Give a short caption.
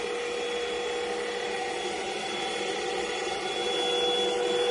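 Airbot Supersonics Aura cordless stick vacuum's motor finishing its spin-up to a steady high whine.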